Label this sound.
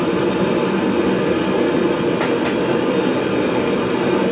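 gas forge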